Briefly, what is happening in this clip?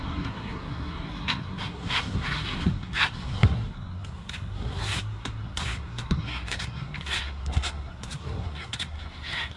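Brick trowel scraping and tapping mortar on concrete blocks as they are laid: a quick run of short scrapes and knocks, over a steady low rumble.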